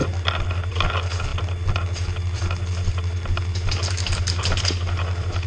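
Footsteps crunching through dry leaf litter, with gear and clothing rustling and scraping close to a head-mounted camera, over a steady low hum. A quicker run of crackles comes about four seconds in.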